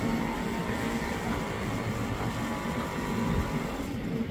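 JR 205 series electric commuter train standing at the platform, giving a steady low rumble from its running machinery.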